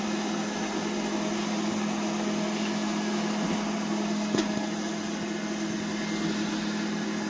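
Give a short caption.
Laresar Evol3 robot vacuum running, a steady motor hum and whir, with a few brief knocks scattered through.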